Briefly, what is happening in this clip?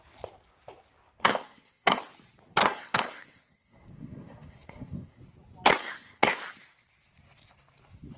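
Handgun shots fired in quick pairs and singles, about twenty in all.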